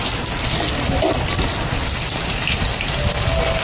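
Breaded chicken pieces frying in hot cooking oil in a steel pot: a steady sizzle full of small crackles. A brief clack stands out about a second in.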